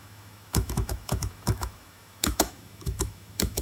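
Typing on a computer keyboard: irregular runs of key clicks, with a short pause about two seconds in.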